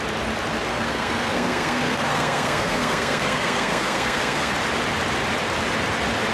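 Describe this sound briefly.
Several three-rail O gauge model trains rolling around a curve of metal track: a steady rolling rumble and hiss of wheels on the rails with a faint motor hum, swelling as the trains pass close.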